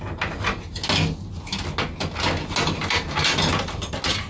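Rustling and light knocks of bundled power-supply cables being handled and pulled through the routing holes of a PC case, with a louder bump about a second in.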